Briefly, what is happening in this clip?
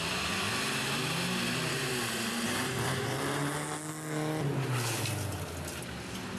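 Several bilcross race cars running together, their engines revving up and down through gear changes.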